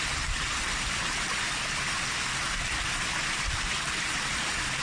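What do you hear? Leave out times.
Steady hiss of lake water lapping at the shore.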